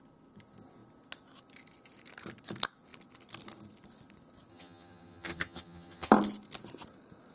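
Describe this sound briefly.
Close-up handling of a plastic car key fob.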